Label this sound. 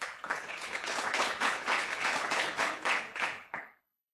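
applause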